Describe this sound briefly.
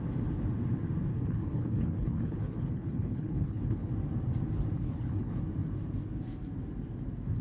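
Steady low engine and road rumble heard inside a Volkswagen car's cabin while it drives, easing a little in loudness now and then.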